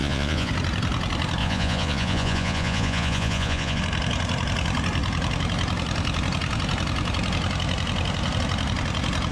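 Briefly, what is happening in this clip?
Vintage Allis-Chalmers tractor engine running steadily under load as it pulls and drives a pull-type combine picking up a windrow, the combine's machinery running along with it.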